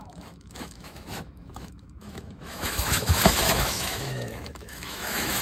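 Scraping and crunching from handling against the rusted evaporator coil and its sheet-metal casing: sparse clicks at first, then denser and louder scraping with a few sharp clicks from about halfway in.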